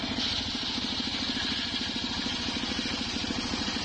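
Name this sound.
circular saw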